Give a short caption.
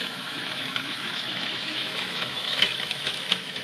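Model Class 37 diesel locomotive running along the layout's track: a steady motor whirr with crackle and irregular clicks from the wheels on the rails.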